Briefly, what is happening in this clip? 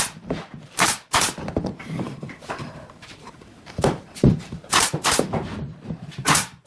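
Pine frame strips and boards handled and knocked together on a wooden workbench: a run of sharp wooden clacks and taps.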